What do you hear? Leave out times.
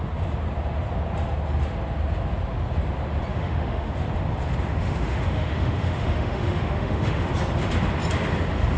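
KiwiRail freight train passing close: wagons loaded with wheelsets and a container clatter over the rail joints over a steady low diesel rumble.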